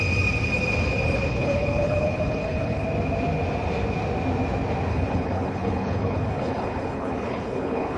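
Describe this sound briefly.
Heavy vehicle noise: a steady high whine.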